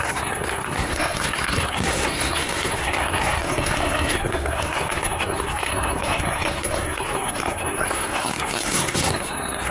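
Steady crunching of wheels and paws on a gravel trail as two harnessed dogs pull a wheeled rig, with many small crackles, clicks and rattles.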